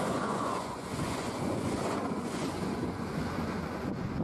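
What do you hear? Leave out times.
Zurich S-Bahn double-deck commuter train approaching and running along the platform.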